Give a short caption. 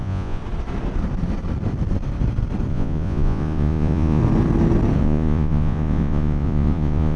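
Kawasaki Z900's inline-four engine running at highway speed under heavy wind and road rush.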